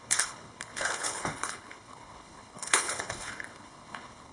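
Crinkling and rustling of a clear plastic sachet and paper as a small handmade scrapbook piece is handled, in a few short bursts over the first three seconds.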